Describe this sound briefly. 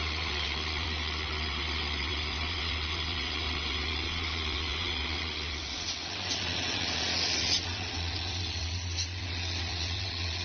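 Diesel engines of heavy trucks, Hino trucks among them, pulling up a steep grade.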